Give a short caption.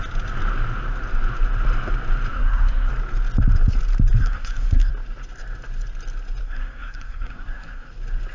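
Mountain bike descending a dirt trail: tyres rolling over dirt with a steady whir and low wind rumble on the helmet camera, broken by several sharp knocks and rattles as the bike hits bumps.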